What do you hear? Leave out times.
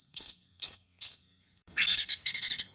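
Edited songbird calls used as a tutor recording for training songbirds.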